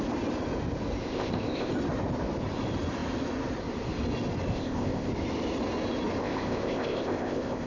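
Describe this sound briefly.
Freight train passing close by at speed: a steady loud rumble of container-laden intermodal cars, with repeated clicking of wheels over rail joints and a faint, wavering high wheel squeal.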